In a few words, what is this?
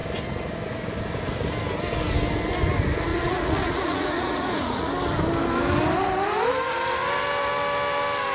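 boat engine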